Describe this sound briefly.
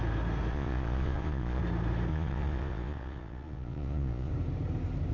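Tractor-trailer truck's diesel engine running as it moves at low speed.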